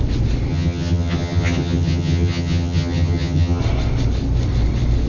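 Gua sha tool scraping over the skin of the neck in short rasping strokes, several a second, louder from about one and a half seconds in, over a steady low hum.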